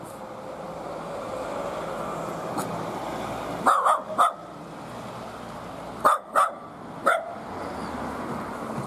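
A dog barking: six short barks, three quick ones about three and a half seconds in and three more a couple of seconds later.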